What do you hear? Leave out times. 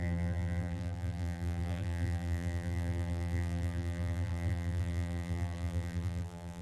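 Engine of a 1940s Chevrolet coupe street rod idling steadily at the tailpipe.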